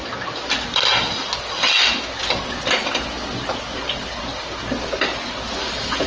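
A glass pot lid clattering twice, about a second apart, as it is set down on the counter, then a spatula scraping and tapping in a stainless steel pot while stirring ground pork.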